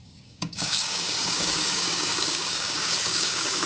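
Kitchen tap water starting about a second in and running steadily into a pot of uncooked white rice, a hand swirling the grains under the stream to rinse them.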